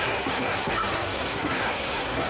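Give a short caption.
Container freight train's wagons rolling past on a curve, a steady rumble and clatter of wheels on rail.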